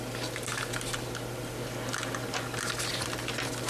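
Handling noise from cheap plastic over-ear headphones and their cable: irregular light clicks and taps, a few a second, as they are turned over in the hands and touch the desk, over a steady low hum.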